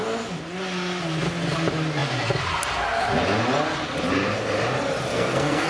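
Classic rally car's engine pulling hard away from a hairpin: the revs climb, drop at a gear change about three seconds in, then climb again.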